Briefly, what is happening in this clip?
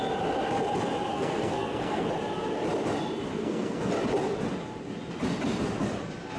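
JR West 225 series electric train pulling out of the station.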